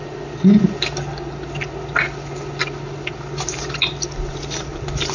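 Close-up chewing of crisp mango dipped in bagoong, with small wet mouth clicks, a louder thump about half a second in and a sharper crunch about halfway through.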